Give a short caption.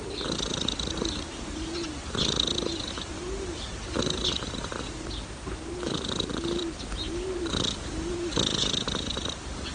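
Domestic cat purring steadily close to the microphone.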